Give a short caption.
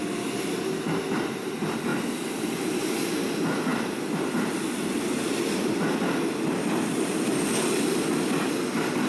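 New York City subway train of R68 cars departing an underground station.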